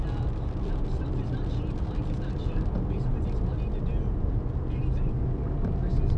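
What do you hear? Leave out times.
Car cabin noise while driving at road speed: steady tyre and engine noise.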